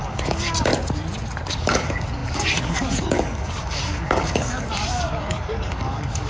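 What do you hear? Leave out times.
Pickleball paddles striking the hard plastic ball.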